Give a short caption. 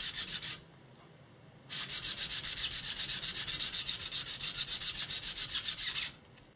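Steel knife blade stroked back and forth on a wet whetstone.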